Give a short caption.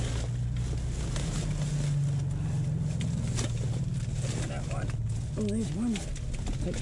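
Plastic garbage bags and loose rubbish rustling and crackling as they are moved about inside a dumpster, over a steady low rumble.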